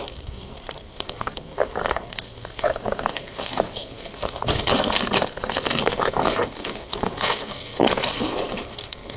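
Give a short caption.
Mango leaves and twigs rustling and crackling as a hand works through the branches to pick fruit, with scattered sharp snaps.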